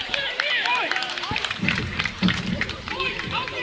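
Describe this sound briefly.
Footballers shouting on the pitch, several voices calling over each other, as a goal is scored.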